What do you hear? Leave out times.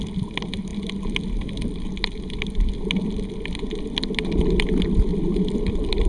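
Underwater ambience over a coral reef: a steady rushing, swelling water noise heard through the submerged camera, with a dense crackle of faint clicks above it.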